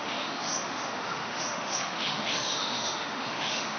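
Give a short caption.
Small birds chirping and singing over steady background hiss, a dense run of short, high chirps.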